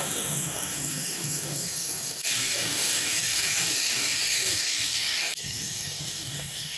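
Steady hiss of escaping steam from a standing GWR 6400-class pannier tank steam locomotive, dropping to a lower level about five and a half seconds in.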